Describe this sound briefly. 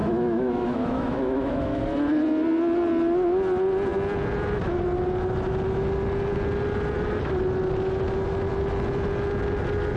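The 1000 cc Suzuki motorcycle engine of an F1000 single-seater, heard onboard at racing speed.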